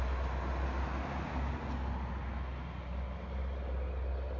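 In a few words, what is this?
truck engine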